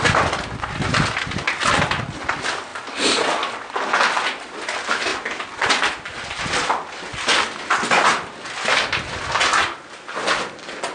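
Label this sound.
footsteps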